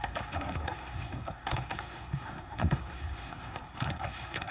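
Plastic radio-surround trim clips snapping into the dashboard as the bezel is pressed home by hand: about four sharp clicks, with lighter taps and rubbing between.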